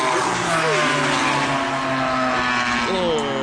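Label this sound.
race car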